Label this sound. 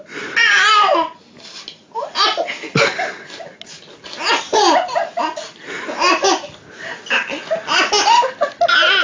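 baby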